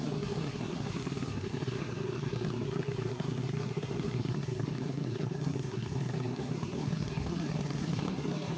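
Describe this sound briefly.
Freshly rebuilt Yamaha Vega ZR four-stroke engine, bored up to about 160 cc, running just after start-up through a prototype silent-type aftermarket exhaust. It is mostly idling, with a couple of brief revs.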